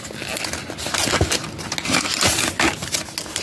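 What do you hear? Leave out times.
Paper and foil packaging of Happy Meal Pokémon card packs crinkling and tearing in fits and starts as the packs and boxes are opened, with the cards handled between the hands.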